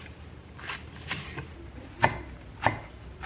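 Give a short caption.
A chef's knife chopping vegetables, green onion among them, on a wooden cutting board.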